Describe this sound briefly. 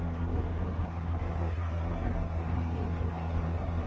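Car interior noise at highway speed.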